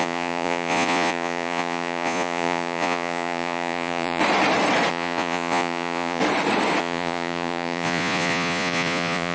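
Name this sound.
train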